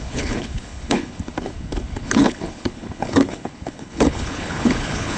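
A series of hollow knocks and clunks, roughly one a second, from things knocking against a boat.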